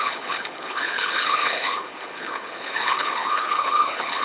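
Spinning reel being cranked as a surf-casting rig is wound in: a faint, steady winding sound.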